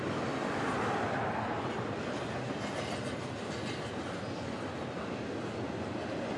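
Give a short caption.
Double-stack container cars of a CN freight train rolling past, a steady rumble with the wheels clicking and clattering as they cross the rail diamond.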